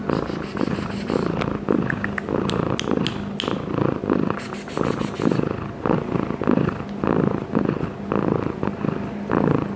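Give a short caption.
An elderly long-haired ginger cat purring close up, a continuous rhythmic rumble that rises and falls with its breathing.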